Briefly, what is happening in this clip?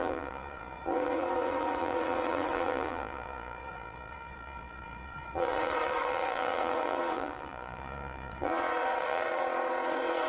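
Diesel freight locomotive's multi-chime air horn blowing a long series of blasts, mostly long with a few short ones, sounding for road crossings as the train approaches.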